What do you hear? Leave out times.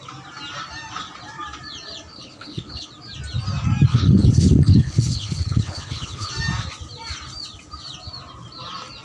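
Chickens calling.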